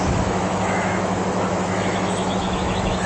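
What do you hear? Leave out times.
Outdoor nature ambience: a steady noise bed with a low hum under it and scattered short bird calls.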